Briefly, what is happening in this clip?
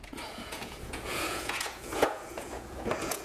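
A flat-screen TV being hooked onto its wall-mount bracket: a string of sharp knocks and clunks with scraping and rubbing in between as it is settled into place.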